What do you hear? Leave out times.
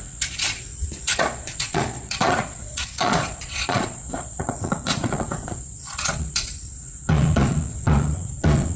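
Crickets chirring steadily.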